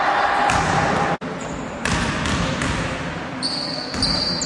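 Echoing noise of a basketball game in a gym hall: voices and crowd chatter, with a few thuds of the ball. Two short high-pitched squeals near the end.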